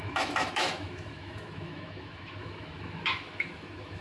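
Mustard seeds and a dried red chilli frying in hot oil in a kadhai, with a low steady sizzle and sharp pops as the seeds crackle: three quick pops about half a second in and one more a little past three seconds.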